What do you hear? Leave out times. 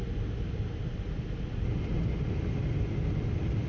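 Cabin noise of a Boeing 777-300ER on final approach.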